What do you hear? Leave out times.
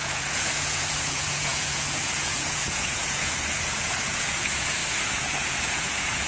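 Artificial rock waterfall: water spilling down stepped rock ledges and splashing steadily into a pond, with a low steady hum underneath.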